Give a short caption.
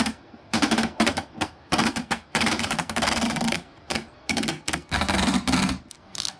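Packing tape being pulled off a hand-held tape gun to tape up a cardboard box.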